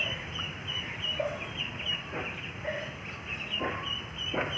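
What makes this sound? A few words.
birds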